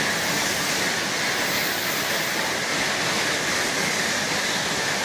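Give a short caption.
Shinkansen bullet train running past at speed.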